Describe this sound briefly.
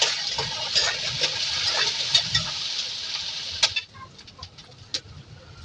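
Food frying in hot oil in a kadhai on a gas stove.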